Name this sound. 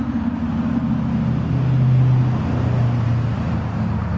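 motor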